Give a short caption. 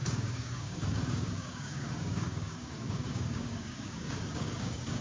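Steady low rumble of a motor engine running, with no clear change or break.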